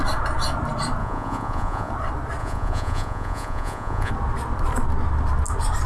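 Stylus nib scratching and rubbing across a Wacom Intuos graphics tablet in quick brush strokes, with a few light ticks of the pen.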